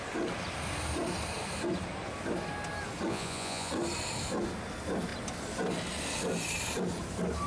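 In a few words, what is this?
steam locomotive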